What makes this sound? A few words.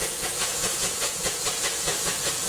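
steam locomotive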